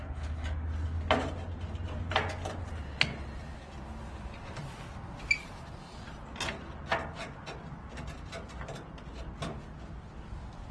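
Irregular knocks and clanks of metal grill parts being handled, with one short metallic ping about five seconds in, over a low steady hum.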